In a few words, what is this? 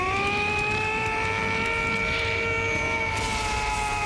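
tone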